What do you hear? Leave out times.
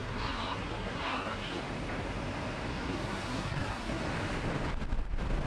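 Diesel engines of trucks and a Volvo L180H wheel loader working a sugar beet pile, heard under a dense rushing noise.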